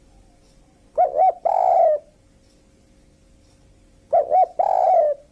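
Spotted dove (tekukur) calling twice, about three seconds apart: each call is two short coos followed by a longer coo.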